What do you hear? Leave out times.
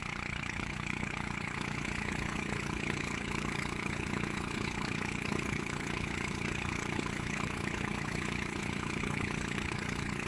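Engine of a small motorized bangka (Filipino outrigger boat) running steadily while the boat is under way.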